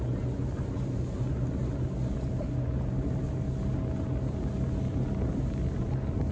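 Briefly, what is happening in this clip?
Rigid inflatable boat running at a steady cruising speed: its engine gives a steady low drone with a fainter higher tone above it, over a constant rush of wind and water.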